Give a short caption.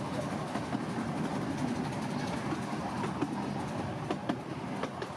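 Miniature railway train running along its track: a steady rumble of wheels on rail, scattered with light clicks.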